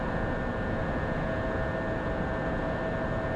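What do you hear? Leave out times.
Steady running noise of a vehicle, with a steady whine over it.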